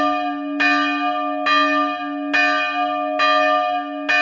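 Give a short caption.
The larger church bell, 160 kg, with a struck note of D-sharp/E-flat, swinging and ringing on its own.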